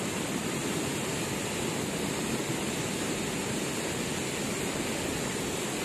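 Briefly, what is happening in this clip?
Cold lahar flood, a volcanic mudflow of water and debris, rushing down Mount Semeru's river channel as a loud, steady torrent while it is still rising, with heavy rain falling.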